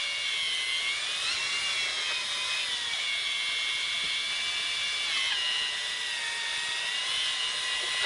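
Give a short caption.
A car's engine and road noise, recorded inside the cabin by a dashcam and played back sixteen times fast, so it comes out as a high, wavering whine like a drill that drifts up and down in pitch.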